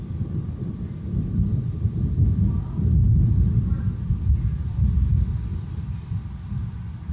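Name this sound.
thunder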